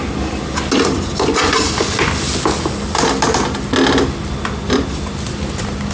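Knocks and light clatter from the plastic housing of a Lock&Lock Jumbo Plus 5.2L air fryer being turned over and set down on a tiled floor. There are several separate knocks, the loudest about four seconds in.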